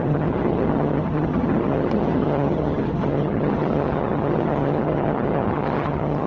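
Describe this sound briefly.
Steady, heavy rush of wind buffeting a camera microphone during a tandem skydive under an open parachute canopy.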